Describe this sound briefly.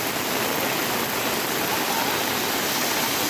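Steady rushing noise of water.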